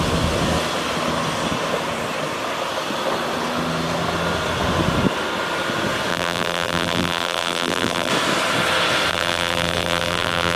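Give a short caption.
The Caterpillar C7 diesel engine of a Ford F750 water truck running as the truck drives, with its low hum dropping away and coming back several times. Early on there is the hiss of water spraying from the truck onto gravel.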